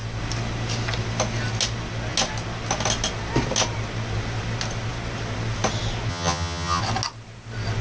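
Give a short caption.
A cat biting and chewing wheatgrass (cat grass): irregular crisp clicks and crunches.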